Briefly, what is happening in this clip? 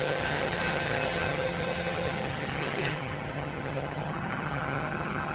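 MTR M-train (Metro-Cammell electric multiple unit) pulling away from an underground station.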